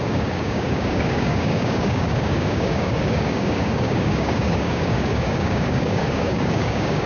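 Small river's flowing water: a steady, even rush.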